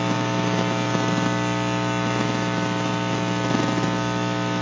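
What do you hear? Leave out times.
Loud, steady electrical mains hum with a dense buzz of overtones and a faint crackle of static.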